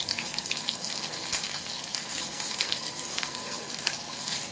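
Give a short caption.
Masala-coated whole kizhangan fish shallow-frying in hot oil in a pan.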